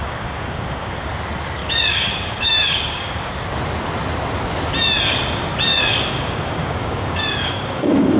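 A crow cawing five times, harsh calls in two pairs and then a single, over quiet woodland background. Near the end a louder, steady low noise sets in.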